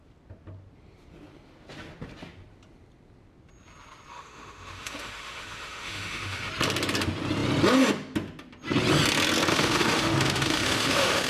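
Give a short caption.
Ryobi cordless driver running under load as it drives self-tapping screws into a car's sheet-metal inner fender.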